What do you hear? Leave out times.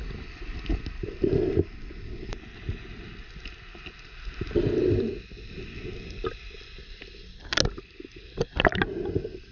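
Underwater sound through a submerged action camera: a steady low rumble of water with muffled swells while a speared triggerfish is handled.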